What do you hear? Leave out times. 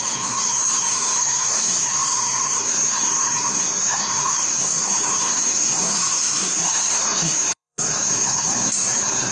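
Forest insects droning in a steady, high, continuous buzz.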